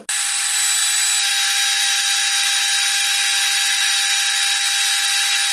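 Manual metal lathe running under a turning cut on round stock, the tool shaving chips off the spindle: a loud, steady hiss with a constant high whine. It starts and stops abruptly.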